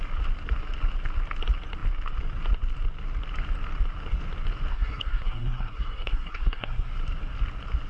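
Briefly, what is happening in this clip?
Wind buffeting the microphone with a steady low rumble over the rolling noise of a mountain bike on the move, with scattered small clicks and rattles.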